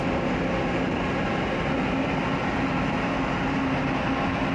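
Steady mechanical drone of idling engines and machinery, with a low steady hum and a few fainter steady tones above it.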